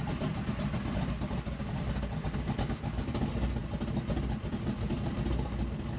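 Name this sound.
car exhaust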